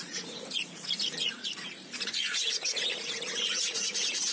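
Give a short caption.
A flock of budgerigars chattering all at once: a dense, unbroken stream of high chirps, warbles and squeaks.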